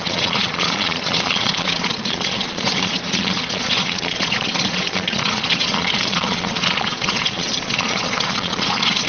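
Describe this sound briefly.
Handheld shower head spraying water onto wet hair and splashing into a shampoo basin, a steady running hiss with small crackles.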